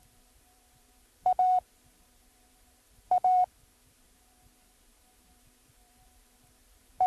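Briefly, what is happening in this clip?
Morse code sent as a single steady pitched tone at slow novice speed.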